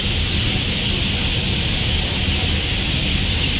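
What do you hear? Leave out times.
Insects in the riverside trees chirring in a steady, unbroken high-pitched chorus, over a low rumble.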